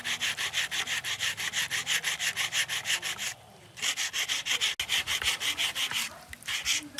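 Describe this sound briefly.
Hand sanding with wet sandpaper on a cast metal housing, quick back-and-forth scraping strokes with a few short pauses, smoothing a hardened filler patch.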